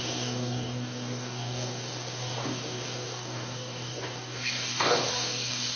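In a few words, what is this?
CNC router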